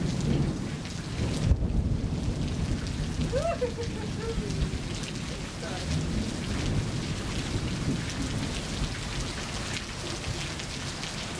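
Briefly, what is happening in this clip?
Heavy rain pouring steadily onto pavement and grass.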